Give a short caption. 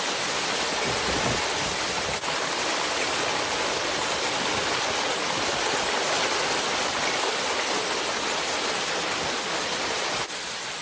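Steady rushing noise of heavy rain and running floodwater.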